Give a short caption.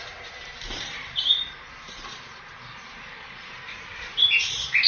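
Common nightingale singing in short phrases of clear whistles and a buzzy trill, with pauses between them.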